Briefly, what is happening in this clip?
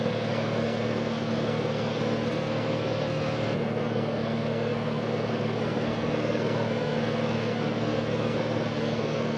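A small plane's engine and propeller in flight, heard from inside the cabin as a loud, steady drone with a constant hum.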